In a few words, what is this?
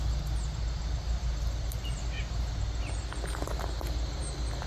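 footsteps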